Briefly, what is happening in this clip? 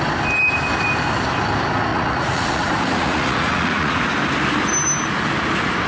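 City buses' diesel engines running and moving off, over steady road traffic noise.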